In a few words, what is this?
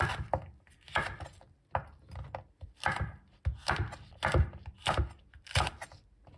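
knife chopping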